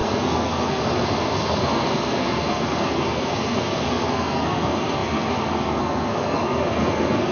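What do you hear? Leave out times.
Boeing C-17 Globemaster III's four Pratt & Whitney F117 turbofan engines running on the ground, a steady jet hum and whine.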